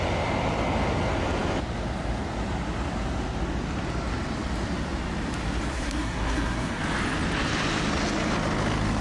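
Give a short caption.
City bus and cars driving through deep snow: steady engine rumble and tyres on snow.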